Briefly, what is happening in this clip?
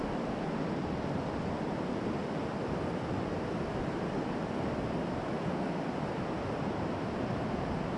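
Steady rush of river water running through a riffle.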